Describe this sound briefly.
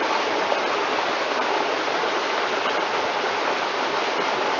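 Pontiac Trans Am V8 fading away as the car drives off.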